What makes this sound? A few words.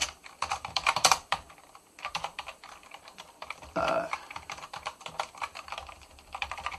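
computer keyboard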